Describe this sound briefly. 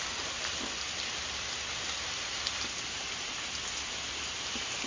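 Steady rain falling, with scattered louder individual drops.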